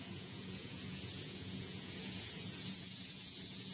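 Steady hiss with a low hum from running food-processing machinery.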